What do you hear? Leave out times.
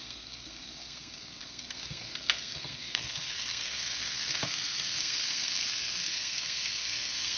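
Raw shrimp frying in butter with garlic and herbs in a nonstick frying pan.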